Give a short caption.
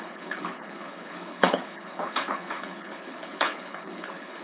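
Irregular light clicks and taps of a stylus on a tablet screen as words are handwritten, over faint hiss.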